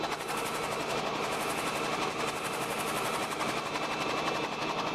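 Bell 47 helicopter in flight, heard from inside its open cabin: a loud, steady, rapid chatter from the engine and rotor, with a thin steady whine on top.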